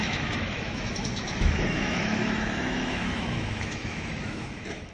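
Street traffic noise, with a motor scooter riding past; it fades out near the end.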